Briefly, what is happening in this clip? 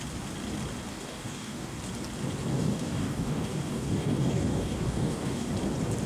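Thunder rolling and rumbling low in several long swells over steady rain.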